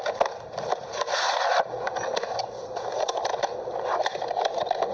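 A VHS cassette being slid out of its cardboard slipcover and handled: scraping and rustling with small clicks, including a longer scrape about a second in.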